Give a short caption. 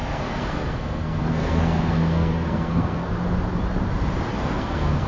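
Car driving on a city street, with road and traffic rumble and wind buffeting the microphone.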